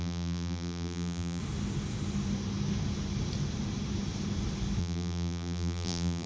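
KA Maharani passenger train running: a steady low rumble with a constant hum underneath, and a few faint clicks near the end.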